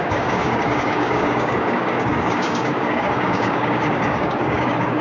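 Steady background noise with a faint hum, and a few light rustles of printed cotton fabric being unfolded and held up, a little past halfway.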